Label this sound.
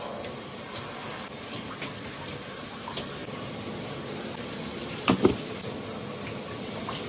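shower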